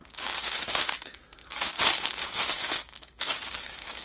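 Plastic packaging crinkling in irregular bursts as a wall tapestry sealed in its plastic wrap is handled and turned over.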